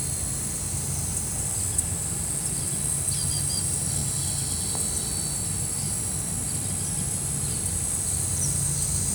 Soundscapes > Nature
Ambience - Afternoon Ambience with Insects and Brown-headed Nuthatch
A short and sweet afternoon ambience recorded with an LG Stylus 2022 with insects and a brown-headed nuthatch.
nuthatch, insect